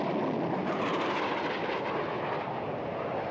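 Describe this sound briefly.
Sea Harrier's Rolls-Royce Pegasus turbofan at takeoff power during a short takeoff run along a carrier deck and up the ski-jump.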